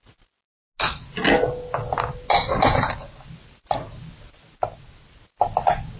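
Light clicks, clinks and knocks of glass pieces and a soldering iron being handled on a worktable, a tight cluster about half a second in, then a few single taps as the iron is set down in its stand and the glass panels are pressed into the jig.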